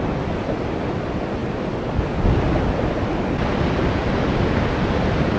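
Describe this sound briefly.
Wind buffeting the camera microphone.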